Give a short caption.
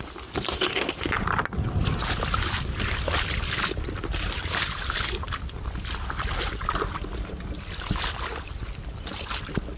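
Rubber boots sloshing and splashing through shallow muddy water and soft mud, in irregular steps.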